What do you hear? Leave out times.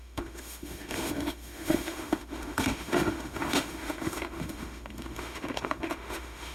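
Packing tape being picked at and torn off a cardboard box, with scattered sharp snaps and scrapes as the flaps are worked open.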